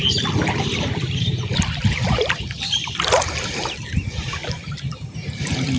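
Water sloshing and splashing in short, irregular strokes as a man wades waist-deep and works his hands through the shallow water.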